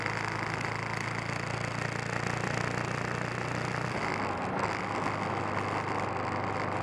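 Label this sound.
motorcycle engine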